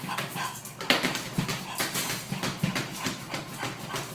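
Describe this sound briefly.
A bulldog pawing at a plastic pet-food bin, his claws scraping and tapping on the plastic in quick repeated strokes.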